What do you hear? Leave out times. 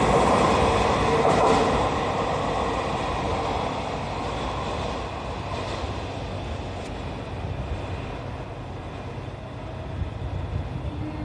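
JR Kyushu 815 series electric train pulling out of the station: its traction motors whine, rising in pitch as it accelerates past over the rumble of the wheels.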